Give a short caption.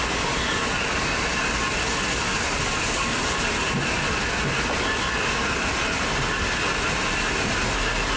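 Steam locomotive hissing steadily as steam escapes from a Great Western tank engine.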